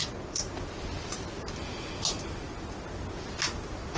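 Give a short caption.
Small fire of wood shavings and curls, lit on a fire-starting pad, crackling: about six sharp pops, spread irregularly.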